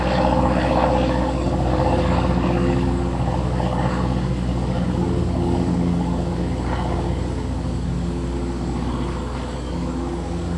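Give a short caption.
An engine drone made of several steady tones, the highest sinking slowly in pitch.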